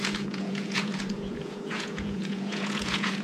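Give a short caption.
Small irregular clicks, taps and rustles of hands and a tool screwing the oil drain plug back into a Husqvarna TC50 minibike engine, over a steady low hum.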